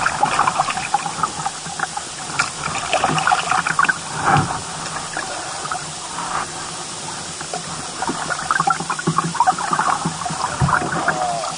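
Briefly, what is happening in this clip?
Kayak paddling on a slow stream: the paddle blades dip and drip, and water splashes and trickles against the hull, with scattered small knocks.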